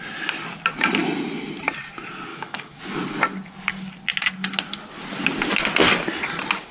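Hand tools and metal timing-case parts clicking, clinking and scraping as timing-chain guides and tensioners are fitted on a BMW N62 V8, with scattered sharp clicks and short bursts of rustling handling noise between them.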